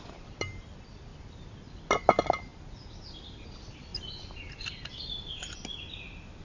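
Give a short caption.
Camping gear being handled and packed into a backpack: scattered small clicks and knocks.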